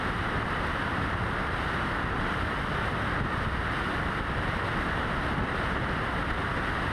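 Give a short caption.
Steady road noise of a vehicle cruising at highway speed on an interstate: an unchanging rush of tyre and wind noise.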